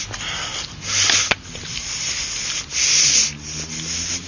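A person breathing heavily close to the microphone, a breath about every one and a half to two seconds. There is a sharp click about one and a half seconds in.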